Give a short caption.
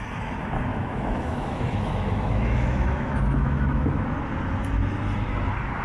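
Road traffic.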